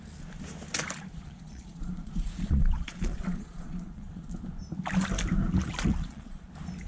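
Water sloshing and splashing around a person wading waist-deep, over low wind noise on the microphone, with a single sharp knock about two and a half seconds in.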